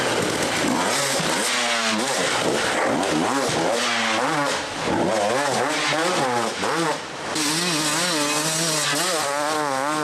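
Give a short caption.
Enduro dirt bike engines revving hard in sand, their pitch rising and falling over and over as the throttle opens and closes.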